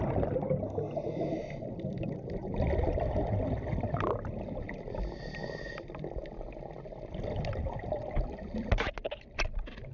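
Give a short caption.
Scuba diver breathing through a regulator underwater.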